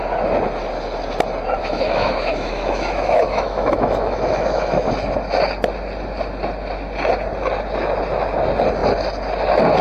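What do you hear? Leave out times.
Fire hose jet spraying water onto a burning rubbish pile: a steady rushing hiss with scattered crackles and pops.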